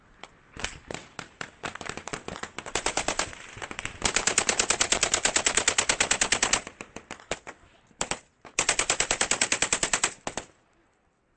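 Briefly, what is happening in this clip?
Close-range small-arms fire: rapid automatic bursts mixed with single shots.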